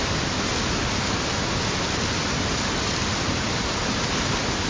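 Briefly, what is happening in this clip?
Loud, steady rush of a waterfall pouring over rocks in a stream.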